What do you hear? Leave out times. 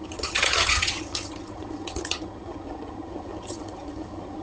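Chocolate lentils being set one by one on a cup of rolled ice cream: scattered light clicks and taps, two sharp ones standing out.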